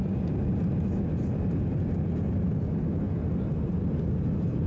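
Steady cabin noise of an Airbus A320-family jet airliner in flight: an even, low rumble of the engines and the air rushing past the fuselage, heard from inside the cabin.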